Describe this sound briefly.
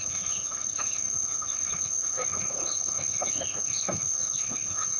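Insects shrilling in one steady, high-pitched unbroken note, with a fainter lower tone beneath it.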